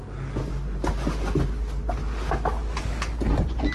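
Light footsteps and a few scattered clicks and knocks as someone reaches a metal entrance door and takes hold of its handle, over a low steady hum.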